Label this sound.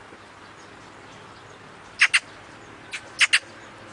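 magpie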